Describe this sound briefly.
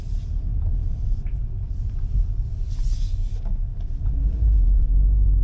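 Inside the cabin of a moving VW Golf 8 GTI.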